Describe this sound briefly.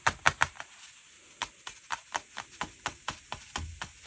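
Soft rustling.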